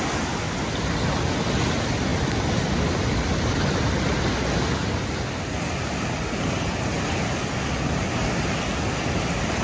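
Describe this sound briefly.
The Dornbirner Ach in flood after heavy rain: a steady, loud rushing of fast, churning brown water.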